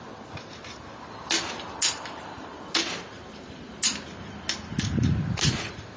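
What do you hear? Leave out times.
Sharp, irregular knocks and clicks, about seven of them, from working a hanging lamb carcass with a small hatchet and a metal spit.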